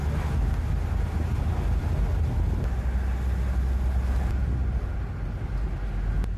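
Road noise inside a moving car's cabin: a steady low drone from the engine and tyres.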